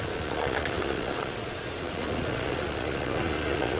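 A steady high insect drone, typical of crickets in summer grass, over the low, steady rumble of a pickup truck crawling at low speed, with a couple of short knocks about half a second and one and a half seconds in.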